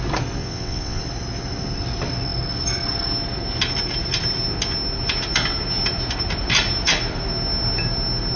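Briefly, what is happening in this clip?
Scattered metallic clicks and knocks of brake parts being handled and fitted back on by hand, over a steady high-pitched whine.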